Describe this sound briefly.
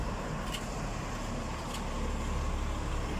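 City street traffic.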